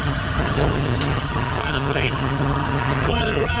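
BMW R1200GS boxer-twin motorcycle running on the road, heard from an on-bike camera as a steady engine drone under continuous riding noise.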